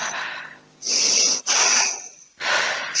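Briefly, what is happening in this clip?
A person in a hypnotic trance breathing hard and fast, about five loud, ragged breaths in quick succession. It is a sign of agitation: her heart is pounding, and right after this the hypnotist tells her to make her breathing even and calm.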